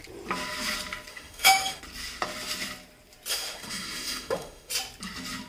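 Crisp fried banana chips being scooped by hand from a non-stick pan into a steel bowl: a light dry rustle of the chips with a few sharp metallic clinks that ring briefly.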